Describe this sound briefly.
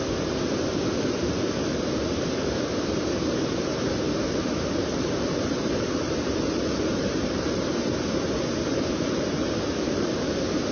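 Steady rush of a fast, swollen river in flood, an even, unbroken roar of water.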